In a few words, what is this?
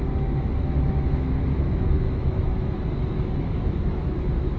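train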